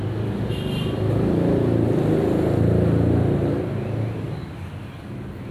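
A vehicle engine passing by: a low pulsing rumble that swells to a peak about two and a half seconds in and then fades. A brief high chirp sounds about half a second in.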